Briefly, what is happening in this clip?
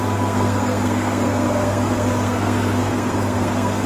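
Iris Ohyama induction cooktop heating a pot of water: a steady electrical hum with the whir of its cooling fan.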